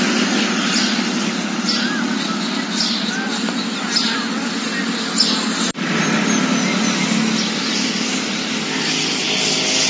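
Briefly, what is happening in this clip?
Motor vehicle engines in road traffic.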